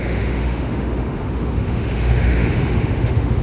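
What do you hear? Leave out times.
Motor vehicle engine running with road and traffic noise.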